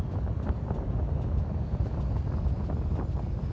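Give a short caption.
Wind buffeting the microphone on a moving motor scooter, a steady low noise that covers everything else.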